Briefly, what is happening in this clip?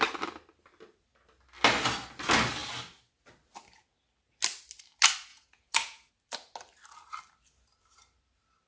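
Slime being stretched, squeezed and pressed together by hand: irregular sticky squelches and sharp popping clicks.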